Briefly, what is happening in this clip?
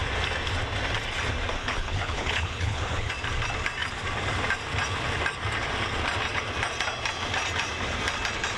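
Double-stack intermodal freight train of container well cars rolling past: a steady low rumble with the clatter of steel wheels over rail joints.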